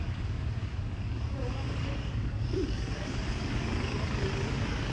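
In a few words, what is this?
motorcycle traffic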